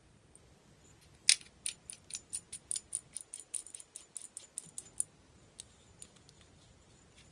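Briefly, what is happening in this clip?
Small brass gas valve and its knurled metal knob clicking against each other in the fingers as they are fitted together.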